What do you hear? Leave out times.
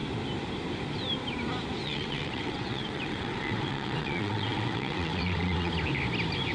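Wild birds chirping and calling over a steady outdoor hush, a continuous scatter of short high chirps.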